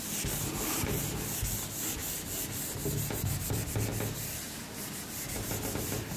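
Handheld duster rubbing across a whiteboard, wiping off marker writing in quick repeated back-and-forth strokes.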